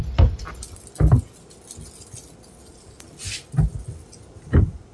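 Hard plastic knocks and clicks as a car taillight assembly is pushed and fitted into its housing: a cluster of sharp knocks in the first second and a half, a brief rustle, then two more knocks about a second apart near the end.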